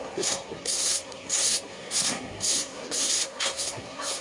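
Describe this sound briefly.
Hand scraping or filing on metal.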